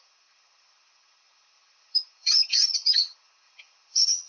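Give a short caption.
High-pitched mouse squeaks in quick bursts of several chirps each, about seven bursts with complete silence between them.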